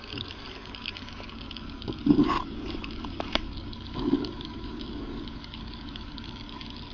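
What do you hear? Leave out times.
Underwater ambience picked up by a camera in a waterproof housing.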